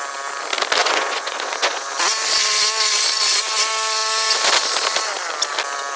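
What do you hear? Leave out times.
Walk-behind stump grinder's small gasoline engine running at high speed while its cutter wheel grinds into a stump.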